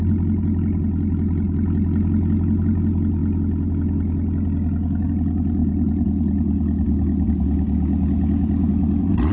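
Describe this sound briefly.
Chevrolet Camaro SS 1LE's 6.2-litre V8 idling just after a warm start, heard from behind through its MBRP axle-back exhaust.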